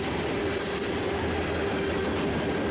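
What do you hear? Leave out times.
Freight train of covered hopper cars rolling past at trackside: a steady, loud rumble and clatter of steel wheels on rail.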